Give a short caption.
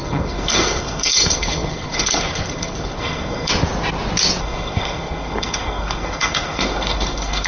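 Aluminium V-slot extrusion and its fittings clinking and clicking as a crossbar rail is fitted and fastened to a frame leg. There are scattered sharp metallic clicks.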